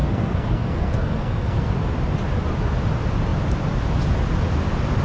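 Steady low rush of ocean surf and wind, with no distinct events.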